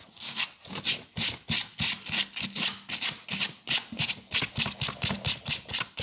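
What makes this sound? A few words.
abrasive pad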